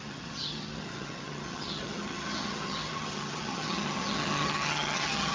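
A motor vehicle engine running close by, growing louder about four seconds in, with a few short high chirps over it.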